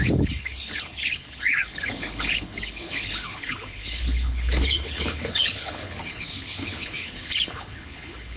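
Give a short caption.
Caged parakeets chirping and squawking, with many short high chirps throughout.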